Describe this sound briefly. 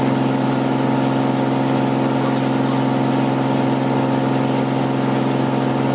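Cirrus SR22's six-cylinder piston engine and propeller running steadily, an even drone that holds one pitch throughout.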